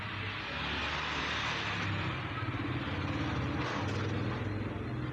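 A motor vehicle's low engine rumble with a rush of noise that swells and then fades. A single sharp click comes about three and a half seconds in.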